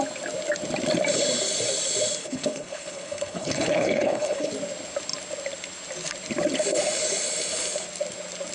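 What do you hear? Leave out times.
A scuba diver's regulator breathing underwater.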